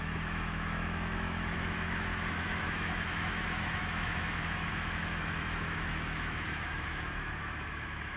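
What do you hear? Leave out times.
CFMOTO CForce 500S ATV's single-cylinder engine running steadily.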